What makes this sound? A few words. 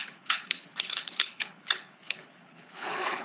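metal tools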